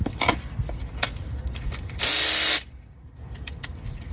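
A few light metal clicks of tools on a brake caliper, then a loud burst of about half a second from a power ratchet spinning a caliper bolt, starting and stopping abruptly.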